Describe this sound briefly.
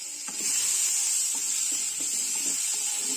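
Sliced onions and fried potato pieces sizzling in hot oil in a kadai, stirred with a spatula that scrapes the pan.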